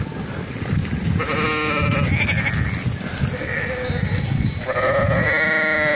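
Sheep bleating twice, each a quavering call: a shorter one about one and a half seconds in and a longer, louder one near the end. Low thuds sound in between.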